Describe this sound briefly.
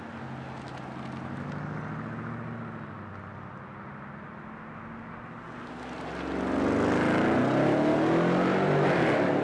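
Mercedes-Benz S500 coupé's twin-turbo V8 through a MEC Design aftermarket exhaust in its 'Earthquake' sound setting.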